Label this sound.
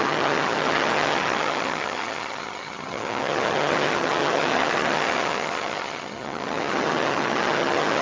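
ocean waves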